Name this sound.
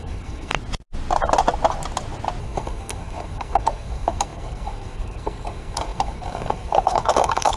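food packaging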